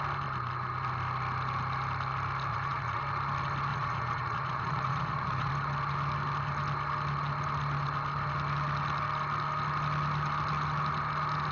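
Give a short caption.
Hyosung GD250N's single-cylinder engine running at cruise, heard from the rider's seat with steady wind and road rush.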